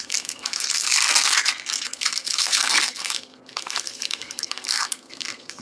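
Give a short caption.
A foil trading-card pack torn open and crinkled by hand.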